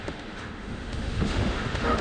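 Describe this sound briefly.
Mountain bike rolling along a dirt singletrack, its tyres crunching over packed dirt and gravel, with steady wind rumble on the camera microphone.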